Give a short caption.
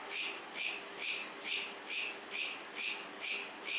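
Cricket chirping.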